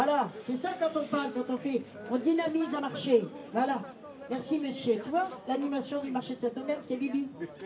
Pl. du Maréchal Foch, Saint-Omer, France - Marché de St-Omer
St-Omer
Ambiance du marché
La vendeuse de parfums (et ses nombreux cadeaux...)